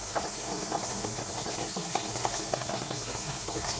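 Breaded pork cutlet shallow-frying in oil in a pan over low heat: a steady sizzle with a dense crackle of small pops.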